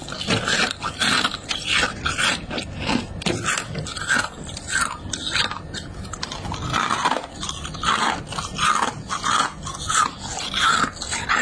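Freezer frost being bitten and chewed: close-up crisp icy crunches in an irregular run, about two or three a second.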